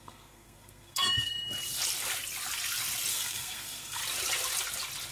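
About a second in, a sharp metallic clank with a short ring, like a stainless-steel bowl knocking against the steel sink. Then a kitchen tap runs steadily into the stainless-steel sink while hands rinse under the stream.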